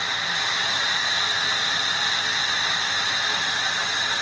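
Metal lathe taking a heavy roughing cut in 316 stainless steel hollow bar, the tool cutting inside the bore at an aggressive feed. The cut makes a loud, steady noise with a high, even whine in it.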